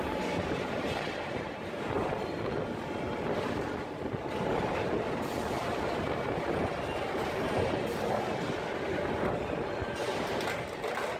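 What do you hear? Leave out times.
Tandem sheet-metal stamping press line running: a steady, dense mechanical clatter and rumble, dipping briefly a few times.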